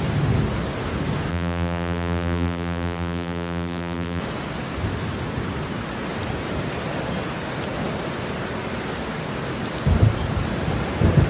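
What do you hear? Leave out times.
Heavy rain falling steadily, with thunder rumbling several times.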